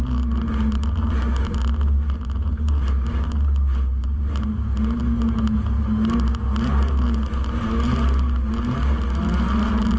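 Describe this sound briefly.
Banger racing car's engine heard from inside its stripped-out shell, running hard with the pitch rising and falling as it revs up and down, over a heavy low rumble.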